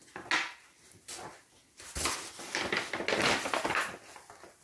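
Large folded paper map rustling and crackling in irregular short bursts as it is handled and unfolded.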